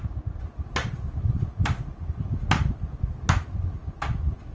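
Paper cutout axe striking a paper drawing of a tree in a mimed chopping: seven sharp taps, a little under one a second.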